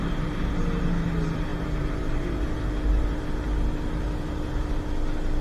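Historic Basel tram (BVB Be 413) running: a steady low rumble with a constant hum.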